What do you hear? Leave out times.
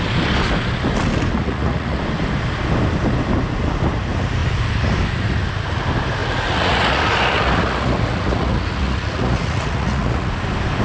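Steady road and engine rumble from a vehicle driving along a town road, with wind on the microphone. Other vehicles pass now and then.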